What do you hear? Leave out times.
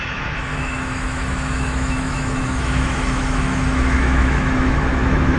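A low rumbling drone with a faint steady hum, growing steadily louder throughout.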